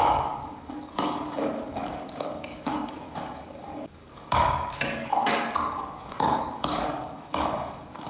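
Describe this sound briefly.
Chalk being bitten and chewed, crunching close to the mouth. Four louder bites.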